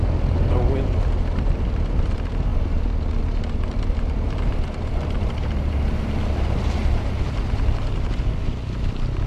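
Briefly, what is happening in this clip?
BMW R1200GS flat-twin engine running steadily under way on a gravel road, a low, even engine note with wind noise on the microphone and tyres on loose dirt.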